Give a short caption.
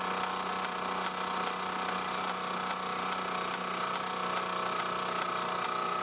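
Mamod MEC1 toy steam engine running steadily under live steam, heated by a gas burner, driving a model workshop's line shafts and buffing wheel through drive belts.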